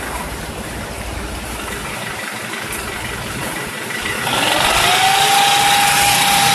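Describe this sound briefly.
Idling road-works machinery rumbles steadily.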